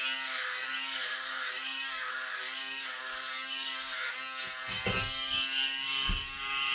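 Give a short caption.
Handheld electric shaver switched on and buzzing steadily as it is run over the cheek to cut short hairs, its hum wavering slightly in pitch as it is pressed and moved.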